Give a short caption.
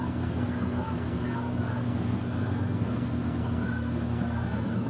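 Ski boat engine running steadily under way, pulling a wake surfer.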